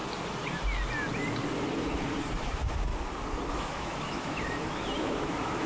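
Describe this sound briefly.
Birds chirping now and then over a low outdoor rumble, with a couple of low thumps.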